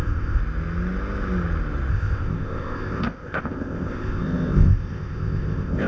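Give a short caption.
Abarth Punto Supersport's 1.4-litre turbocharged four-cylinder engine through a Supersprint racing exhaust, pulling hard through the gears.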